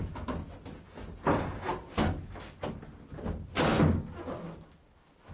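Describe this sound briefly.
Hollow knocks and thumps of shower wall panels and the shower base as a person steps about in the base and presses the panels against the wall studs.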